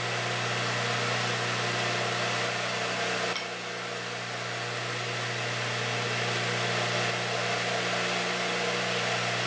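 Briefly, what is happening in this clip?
Sears Craftsman 12-inch radial arm saw running steadily with a dado blade fitted, cutting rabbets for tenons on the ends of wooden hive-frame top bars. A steady motor hum and blade noise with a couple of brief dips.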